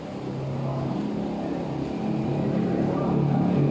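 A man's voice chanting in long held notes that step in pitch and grow louder, carried through a mosque hall.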